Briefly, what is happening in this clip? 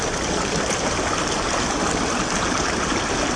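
Shallow rocky stream running over and around rocks: a steady rush and splash of flowing water.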